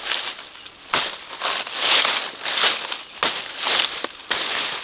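Large knife chopping into a banana tree trunk: three sharp chops, the first two loudest, with dry leaves rustling and crackling as the trunk is handled between them.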